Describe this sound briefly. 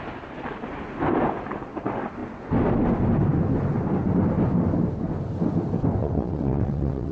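Thunder.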